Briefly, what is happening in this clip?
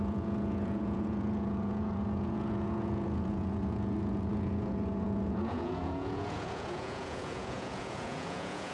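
Two drag-racing pickup truck engines running at a steady pitch at the starting line.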